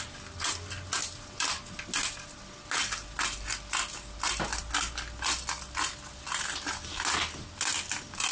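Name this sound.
pepper grinder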